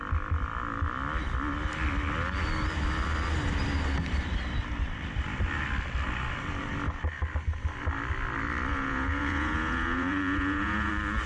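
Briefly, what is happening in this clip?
KTM 250 SX-F four-stroke single-cylinder motocross bike engine revving up and down repeatedly as it is ridden hard around the track. Under it runs a constant low rumble with many short knocks.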